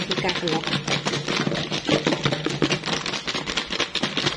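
Fried potato fries tumbling and rattling against the walls of a closed plastic food container being shaken to coat them in seasoning powder: a fast, dense, continuous clatter.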